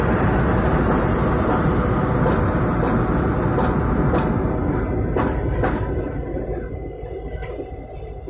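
Double-deck passenger train hauled by electric locomotives running past on the track: a steady rumble of wheels on rail with regular clacks from the rail joints, fading as the train draws away.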